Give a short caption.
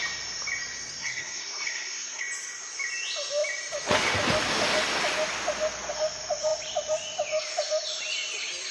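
Birds calling in dry forest: a run of short repeated chirps, a fast pulsed trill and quick falling whistles, over a steady hiss of background noise.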